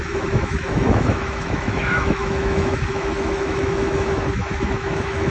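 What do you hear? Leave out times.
Engine running steadily with a constant hum over a rough rumble, typical of a fire apparatus or rescue-tool power unit idling during a vehicle extrication.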